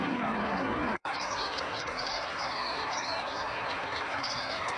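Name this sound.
jet aircraft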